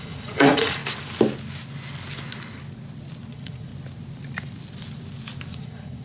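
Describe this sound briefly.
Nail nippers cutting through a thick fungal toenail.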